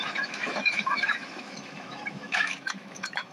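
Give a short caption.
Loose quarry stone clattering and sliding as a hydraulic excavator's bucket digs into a rock pile: an uneven run of small knocks and rattles.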